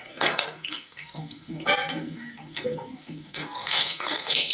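Steel slotted skimmer and wooden spatula scraping and clinking against a nonstick kadhai as fried baby potatoes are scooped out of shallow oil, over a faint sizzle. There are scattered clinks, one about two seconds in, and a busier run of scrapes in the last second and a half.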